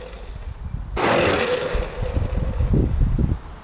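New Premier urethane longboard wheels sliding across asphalt: one hissing slide with a steady squeal, about a second long, beginning about a second in. It is followed by the rough rumble of the wheels rolling, and wind on the microphone.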